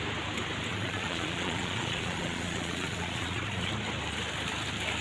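Water flowing over the low weirs of a stepped fountain channel, with small fountain jets splashing: a steady rush of water.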